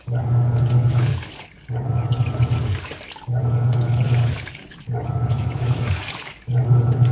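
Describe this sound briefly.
Panasonic 16 kg top-load washing machine agitating a load of sheets.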